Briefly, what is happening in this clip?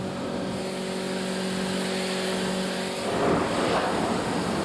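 Pressure washer spraying water into a car's front trunk: a steady hiss of the jet over the humming pump motor.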